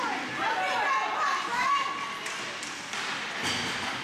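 Ice hockey play in an indoor rink: players' voices calling out across the ice, with two sharp knocks of sticks and puck, one about two and a half seconds in and a louder one near the end.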